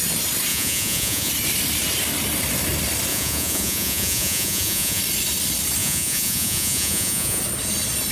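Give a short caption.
Freight cars rolling past on a curve: a steady rumble of steel wheels on rail, with high-pitched flange squeal coming and going.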